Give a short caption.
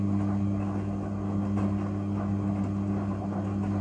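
Midea front-loading washing machine in its wash cycle: a steady motor hum under the swish and slosh of wet clothes tumbling in the drum.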